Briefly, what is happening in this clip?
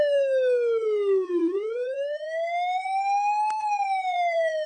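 Smith & Wesson Magnum III police siren sounding a slow wail that rises and falls.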